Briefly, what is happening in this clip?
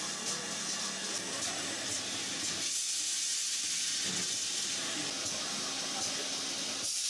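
Abrasive belt grinders deburring cast metal parts: a loud hiss of abrasive on metal, steady in some stretches and pulsing rapidly in others, over a steady machine hum.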